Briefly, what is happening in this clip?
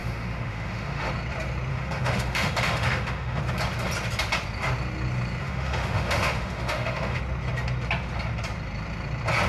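Diesel engine of a hydraulic scrap grab crane running steadily.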